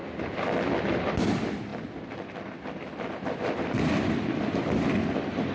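Fireworks going off: three loud bangs about one, three and a half and four and a half seconds in, over a continuous crackle of many smaller pops.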